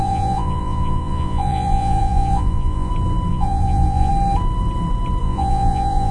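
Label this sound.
ambulance siren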